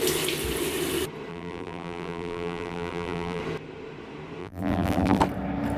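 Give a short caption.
Water running from a bathroom tap into a sink, in a few short cut clips.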